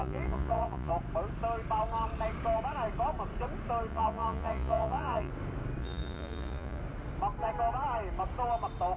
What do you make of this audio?
Speech > Solo speech
Bắt Tai Cô Bác Ơi, Mực Tua Bạch Tuột, Bự Tươi Bao Ngon
Man sell squid say 'Bắt tai cô bác Ơi! Mực tua bạch tuột, bự tươi bao ngon, nửa ký 45 ngàn, 45 ngàn nửa ký, mựa tua bạch tuộc, bự tươi bao ngon đây cô bác ơi! Có bằng chứng tươi bao ngon đây cô bác ơi!'. Record use iPhone 7 Plus 2025.08.26 16:24